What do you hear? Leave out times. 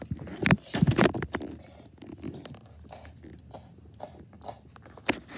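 Handling noises of plastic toys: a string of small clicks and scrapes as a toy spoon is worked against a plastic baby doll's mouth.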